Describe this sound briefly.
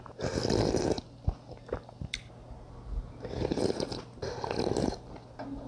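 Close-up eating sounds of a person having rice noodle soup.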